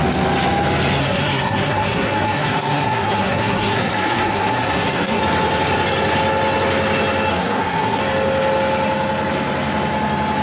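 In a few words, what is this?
diesel locomotive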